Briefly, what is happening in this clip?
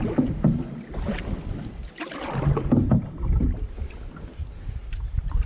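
Canoe paddle strokes in calm lake water.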